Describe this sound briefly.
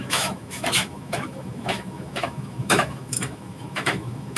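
About a dozen sharp, irregular plastic clicks from hobby nippers snipping parts off a plastic model-kit runner and the runner being handled.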